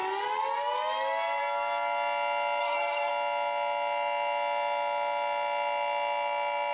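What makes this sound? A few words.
siren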